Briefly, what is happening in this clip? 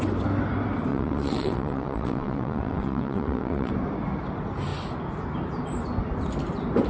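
Sneakers landing on a wooden deck during jumping jacks and jump exercises.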